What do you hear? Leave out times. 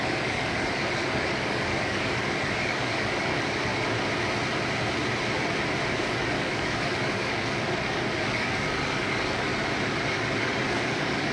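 Steady, loud industrial machine noise with a constant hum: an explosion-proof industrial vacuum drawing carbon black dust through a dust extraction swing arm, mixed with other plant machinery.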